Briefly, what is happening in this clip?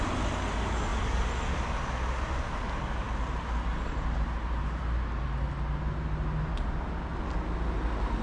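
Road traffic.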